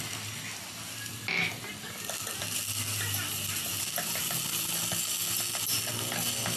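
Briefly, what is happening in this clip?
Lemongrass and marinated beef sizzling in hot oil in a stainless steel pot while being stirred with chopsticks.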